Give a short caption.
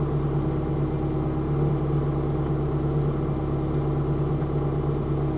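A car's engine heard from inside the cabin while driving slowly in city traffic.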